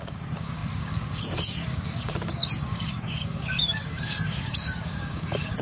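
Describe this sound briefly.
Male red avadavat (strawberry finch) singing.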